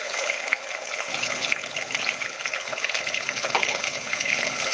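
Onions and whole spices frying in hot oil in a pot, a steady sizzle full of small crackling pops, as a ground spice paste is poured into the oil.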